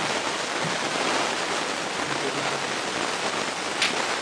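A steady, even hiss of noise, with one sharp click about three and a half seconds in.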